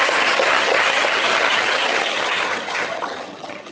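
Audience applauding, dense steady clapping that dies away after about three seconds.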